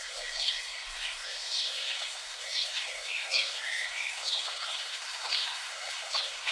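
Small birds chirping and singing in quick, overlapping short notes and little arched whistles, with a row of soft, lower notes beneath, over a steady outdoor hiss.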